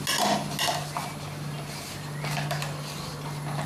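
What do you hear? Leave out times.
Small plastic tubs, paper flags and blue tack being handled on a tabletop: scattered light clicks, taps and rustles, in clusters, over a steady low hum.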